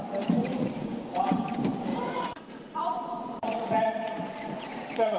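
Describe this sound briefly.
Badminton doubles rallies: rackets hitting the shuttlecock in sharp clicks and court shoes squeaking on the mat in short falling squeals, over the voices and shouts of an arena crowd.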